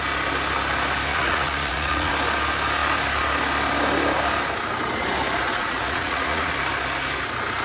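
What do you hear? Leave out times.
Honda XR250R's single-cylinder four-stroke engine running under way, with a steady low drone.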